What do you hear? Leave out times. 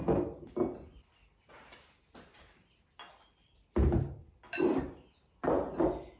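Stoneware bowls and a glass jar being set down one after another on a kitchen counter and wooden board: about seven separate clunks and knocks with short quiet gaps between them.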